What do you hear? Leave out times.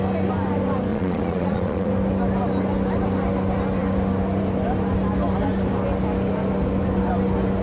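A steady, low engine hum that does not change in pitch, with the chatter of a crowd of voices over it.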